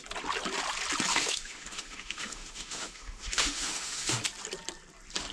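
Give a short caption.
Water sloshing, splashing and trickling in uneven bouts that swell and fade.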